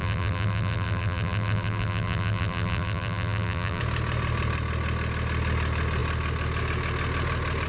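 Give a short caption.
Eicher-built Massey Ferguson 1102 tractor's diesel engine idling steadily.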